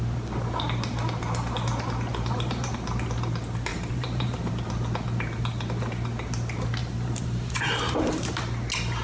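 Someone drinking from a large plastic water bottle: faint gulps and small clicks and crinkles of the plastic over a steady low hum, with a few louder sounds near the end as the bottle comes away from the mouth.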